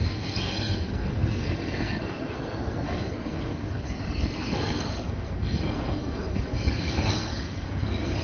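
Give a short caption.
Double-stack intermodal container cars of a freight train rolling past close by: a steady rumble of steel wheels on rail, with high-pitched wheel squeal.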